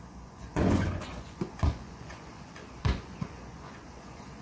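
A basketball striking the hoop and the concrete driveway on a free-throw shot: three sharp knocks about a second apart, the first the loudest with a short ring after it.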